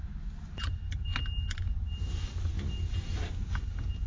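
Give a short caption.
A screwdriver working on the plastic steering-column trim of a Lexus IS200, with a few sharp clicks and knocks, over a steady low rumble. A high tone repeats in short beeps.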